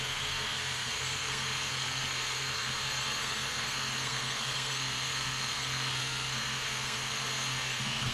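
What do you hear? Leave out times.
Cordless drill running steadily with a small pilot bit, boring through the soft, corroded zinc stub of a pencil anode held in its brass holder. The motor's whine rises a little just before it stops, as the bit breaks through.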